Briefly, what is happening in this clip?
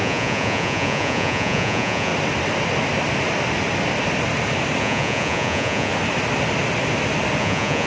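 Steady roar of floodwater released through the open spillway crest gates of Srisailam Dam, plunging down the spillway and crashing into the pool below as a dense, unbroken rushing.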